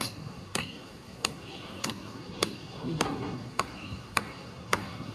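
Light hammer taps on a metal fitting, evenly paced at a little under two a second, each a short sharp tick.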